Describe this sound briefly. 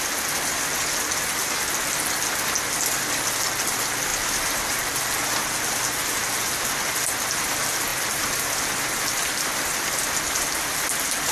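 Steady rain falling, an even hiss with a few sharper drop clicks scattered through.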